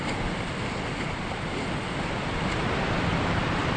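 Whitewater river rapids rushing around an inflatable raft, with water splashing over its tubes. The rush grows a little louder about two and a half seconds in.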